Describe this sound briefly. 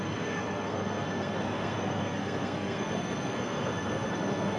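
JR East E3 series shinkansen pulling into the station platform at low speed, its running noise growing gradually louder as it approaches.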